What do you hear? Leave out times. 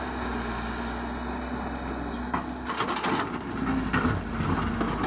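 Caterpillar 312 hydraulic excavator's diesel engine running steadily under load as it works, with rocks and dirt clattering and thudding into a steel dump-truck bed several times.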